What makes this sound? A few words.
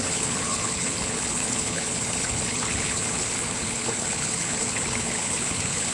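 ambient noise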